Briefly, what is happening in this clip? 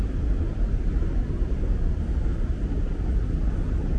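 Steady low rumble of a deep London Underground station while riding an escalator up: escalator machinery and station ventilation.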